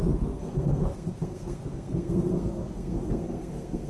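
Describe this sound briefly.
Thunder.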